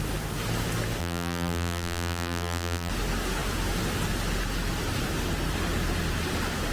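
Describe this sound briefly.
Heavy tropical rain pouring steadily, a loud, dense hiss, with a low rumbling that comes and goes.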